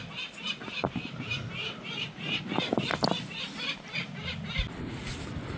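Rapid high chirping, about four notes a second, stopping about four and a half seconds in, with a few sharp knocks over it, the loudest just past two and a half seconds in.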